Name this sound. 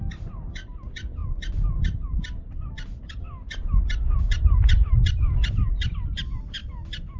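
prairie dog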